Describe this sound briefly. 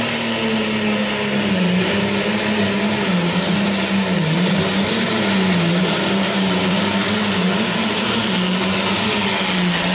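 Turbo-diesel pulling tractor at full throttle hauling a weight-transfer sled down the track.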